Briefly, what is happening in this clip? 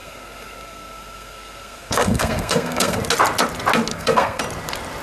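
Metal rod raking lumps of burning charcoal in a steel mangal.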